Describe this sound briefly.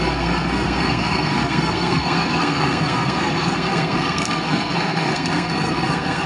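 MAP-gas brazing torch burning with a steady loud hiss while heating a copper refrigerant line joint on a refrigerator compressor.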